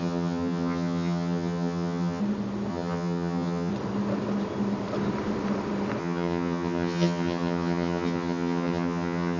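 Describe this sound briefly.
A truck's engine and tyre noise drone steadily inside the cab as it cruises along the road.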